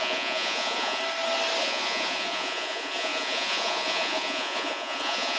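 Vacuum cleaner running steadily: a constant motor whine over the rush of air.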